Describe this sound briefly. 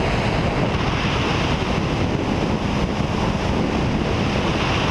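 Steady wind rush on the microphone and the rumble of studded tyres on ice and packed snow, with the Audi 90 quattro's 2.8-litre 12-valve V6 audible underneath, its note rising and falling as the car drives the course.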